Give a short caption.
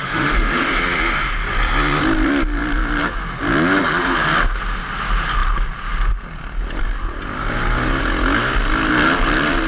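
Motocross bike engine heard from the rider's onboard camera, revving up and dropping off again and again as the rider accelerates, shifts and brakes, with a few sharp knocks from the bike hitting bumps.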